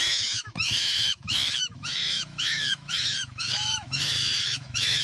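Young monkey screaming in a string of about eight shrill screams, each under a second long, with short gaps between them.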